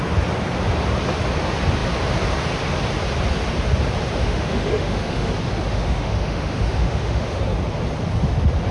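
Small waves breaking and washing up the beach as a steady rush, with wind buffeting the microphone in uneven low rumbles that swell near the end.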